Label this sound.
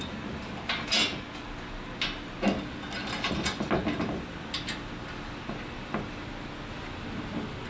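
bolt hardware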